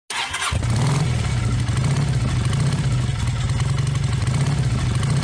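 Motorcycle engine running at a steady speed, a low, quickly pulsing rumble that starts suddenly just after the opening.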